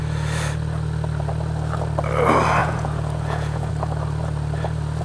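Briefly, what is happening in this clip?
Kawasaki Ninja 1000's inline-four engine running at a steady engine speed.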